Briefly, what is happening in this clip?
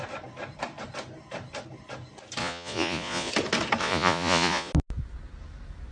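A dog scrabbling with its paws at a wooden TV cabinet.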